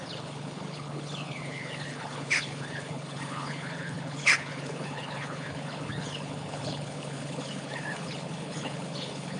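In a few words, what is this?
engine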